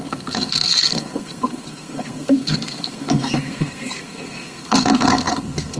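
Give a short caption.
A hooked striped bass splashing at the surface beside the boat as it is played and landed, in several separate surges of splashing, with scattered knocks and clicks in between.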